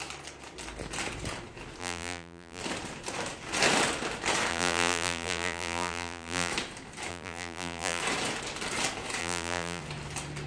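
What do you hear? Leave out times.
Plastic mailer bag crinkling and rustling in irregular bursts as it is handled and cut open with scissors.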